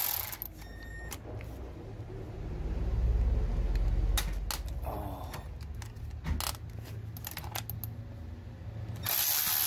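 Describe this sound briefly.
Cordless electric ratchet running in bursts as it undoes the 10 mm mounting bolts of a car's air-conditioning compressor.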